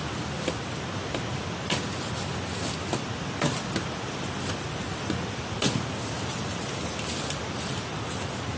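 Machete chopping a dead wooden pole on the ground: three sharp chops about two seconds apart, with a few lighter taps between them.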